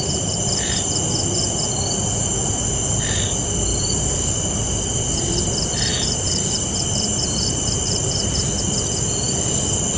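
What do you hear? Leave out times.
Night insect chorus: a steady, loud high-pitched trill, with a rapidly pulsing chirp and a fainter steady tone beneath it, and a few short separate chirps now and then.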